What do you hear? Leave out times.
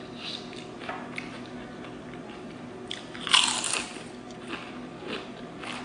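Eating close to the microphone: small mouth clicks and chewing sounds.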